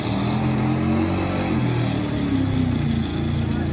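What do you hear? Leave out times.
Pickup truck engine running hard at high revs under heavy load while dragging a weight-transfer pulling sled.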